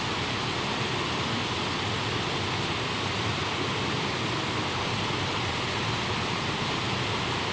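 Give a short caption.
Water pouring over a low concrete weir and churning white at its foot, heard close up: a loud, steady rush.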